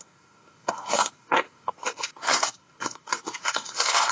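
Plastic shrink wrap on a trading-card box being slit with a hobby knife and then torn and peeled off. Scattered scratches and clicks come first, then a dense crinkling near the end as the wrap is pulled away.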